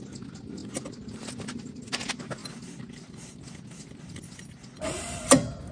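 Steel flywheel puller plate and its bolts being handled and fitted against an engine flywheel: faint rattles and small clicks, with one sharp metal clank near the end.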